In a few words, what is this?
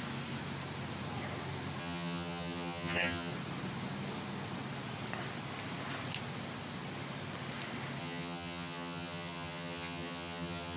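cricket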